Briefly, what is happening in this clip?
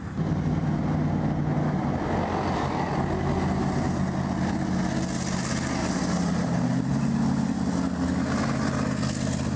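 Main battle tanks driving on a dirt course, with the loud, steady drone of a tank diesel engine.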